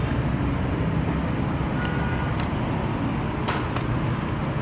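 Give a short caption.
Steady road-traffic noise, a continuous low rumble of passing vehicles, with scattered light clinks of chopsticks and a spoon against a soup bowl.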